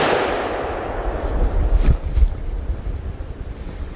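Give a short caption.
Hunting-rifle shots echoing through woodland.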